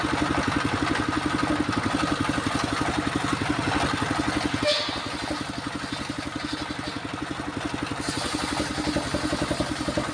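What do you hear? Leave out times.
Stationary engine running with a steady pulsing beat, driving a sawmill circular saw by belt while the blade rips a mahogany board.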